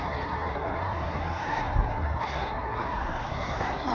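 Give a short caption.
Steady outdoor rushing noise with uneven low rumble, like wind on the microphone, over the faint rising and falling whine of an RC car's electric motor.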